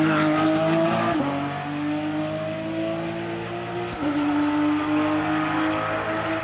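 Porsche 997 GT3 Cup's naturally aspirated flat-six accelerating hard away up a hill, the engine note climbing in pitch through each gear, with upshifts about one and a half seconds in and again about four seconds in.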